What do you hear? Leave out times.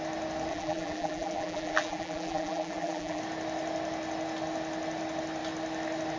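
Steady machine hum with several held tones.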